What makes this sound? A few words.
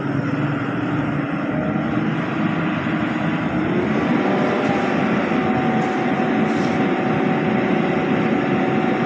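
garbage truck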